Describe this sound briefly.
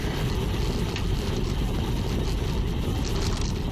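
Steady wind rumble on a bike-mounted action camera's microphone as the bicycle rolls downhill at about 30 km/h.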